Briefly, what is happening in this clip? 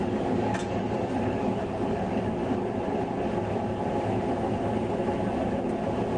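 Forced-air gas forge running: a loud, steady roar of the burner flame and air blast.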